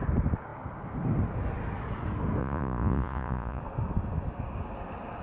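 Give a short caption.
Wind buffeting the microphone in gusts, over the drone of a passing engine that swells and fades.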